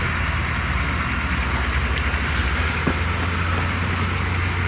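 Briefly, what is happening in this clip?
Grimme Varitron 470 Terra Trac self-propelled potato harvester and its accompanying tractor working in the field: a steady low engine drone.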